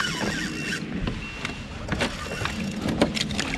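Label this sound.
footsteps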